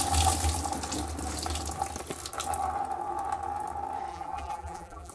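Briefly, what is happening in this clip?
Engine coolant gushing out of a disconnected lower radiator hose into a drain pan, starting abruptly and slowly easing off as the hose empties.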